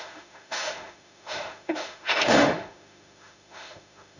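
Kitchen handling noises: short rustles and light knocks, with one sharp knock nearly two and a half seconds in, the loudest sound, and a smaller click near the end.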